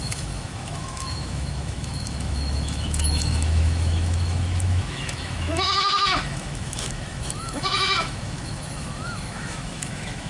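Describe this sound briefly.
Hands breaking apart and cleaning raw sea crabs over steel bowls, with occasional sharp cracks and clinks of shell and metal.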